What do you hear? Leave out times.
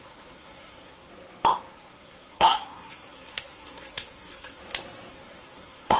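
Bubbles of oxyhydrogen (HHO) gas from a home-made water-and-baking-soda electrolysis generator being lit with a lighter at the surface of a glass jar of water. They go off as sharp pops, about five loud ones spaced unevenly, with smaller snaps and clicks between.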